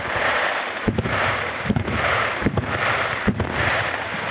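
Fireworks fired in volleys of rising comets: four sharp launch thumps, evenly spaced, over a continuous hiss that swells with each volley.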